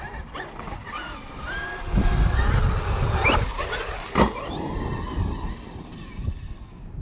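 Traxxas XRT electric RC monster truck driving over concrete: tyres rumbling and the brushless motor whining up in pitch as it speeds up, then a sharp clack about four seconds in as it lands from a jump.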